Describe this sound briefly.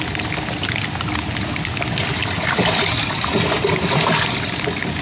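Pond water splashing and sloshing around people wading waist-deep, with many small irregular splashes and drips as a large fish is handled at the surface.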